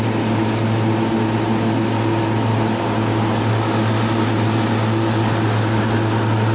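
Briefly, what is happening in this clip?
Aquarium sump filter's pump humming steadily: a constant low electrical hum with a faint hiss of running water and air over it.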